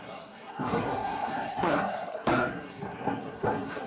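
Two sharp smacks of wrestling impacts in the ring, about two-thirds of a second apart, over a shouting crowd with one long drawn-out yell just before them.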